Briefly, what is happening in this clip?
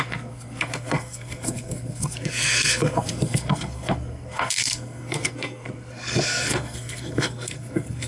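Small hand tools working on a 5G router's teardown: a precision screwdriver clicking and scraping against tiny screws and the device's plastic and metal parts, with light ticks of small metal parts and a few short scrapes.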